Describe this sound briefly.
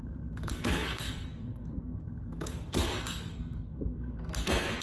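Hand staple gun snapping staples through shower-curtain fabric into the wooden frame of a canvas.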